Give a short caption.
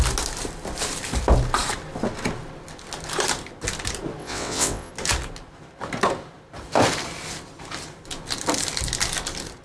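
Plastic wrapping and foil card packs crinkling and tearing as a Panini Prizm Football hobby box is unwrapped, its cardboard lid opened and a pack ripped open. The sound is a run of irregular crackles and rustles.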